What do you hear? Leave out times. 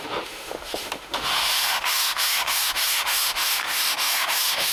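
Hand sanding cherry wood with sandpaper: quick, rhythmic back-and-forth scratchy strokes, broken by short pauses.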